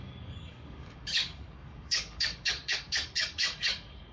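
A bird squawking: one harsh call, then a quick run of about eight more at roughly four a second. A short whistled note comes right at the end.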